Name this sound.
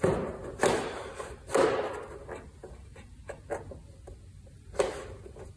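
engine cover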